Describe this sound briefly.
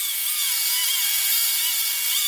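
Handheld rotary tool with a diamond cutoff wheel cutting into wood, a steady high whine whose pitch wavers and dips as the wheel bites into the frame.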